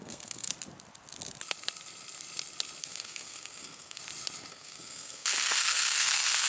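Wood campfire crackling with scattered sharp pops. About five seconds in, a loud steady hiss starts abruptly.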